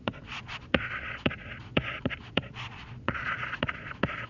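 Stylus writing on a tablet's glass screen: sharp taps as the tip touches down, about two a second, with short scratchy strokes between them.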